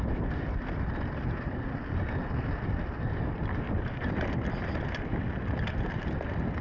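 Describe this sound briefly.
Wind buffeting the microphone of a camera on a mountain bike as it rides a rough dirt track, with the bike rattling and knocking over the bumps.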